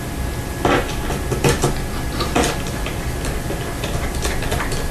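Light clicks and taps of small parts being handled as a motherboard's cover plate and tiny screws are fitted back in place, with a few sharper clicks about one, two and two and a half seconds in.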